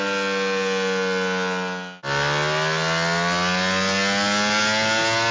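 Ducati Panigale V4's V4 engine through an aftermarket exhaust, run hard under throttle. There is a high engine note, a sudden brief break about one and a half seconds in as it shifts up, then a lower note that climbs steadily as the revs rise again.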